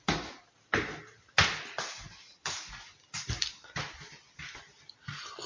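A series of irregular thumps and knocks, roughly one to two a second, each fading quickly.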